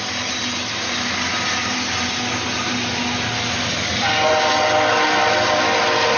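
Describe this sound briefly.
A freight train passing close by: the lead Canadian Pacific GE ES44AC locomotive sounds its horn in a series of blasts.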